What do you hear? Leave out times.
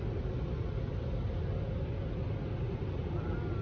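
Steady low rumble and hiss heard inside a car's cabin as it rolls out of an automatic car wash.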